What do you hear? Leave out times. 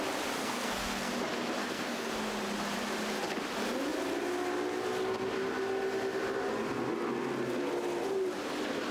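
Outboard engines of center-console boats running at speed through rough inlet water, with the hiss of spray and waves. The engine note rises and falls as the boats work through the chop.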